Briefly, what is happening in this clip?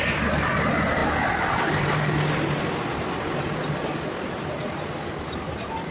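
Passenger coaches of a Bangladesh Railway intercity train rolling slowly past.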